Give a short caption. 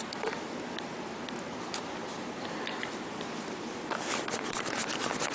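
Handling noise from the camera being picked up and moved: scattered clicks, taps and rustling.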